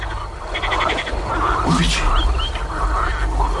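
Frogs croaking in a night-time ambience, with a rapid pulsed croak about a second in and a few short chirps later. A man briefly speaks one word about two seconds in.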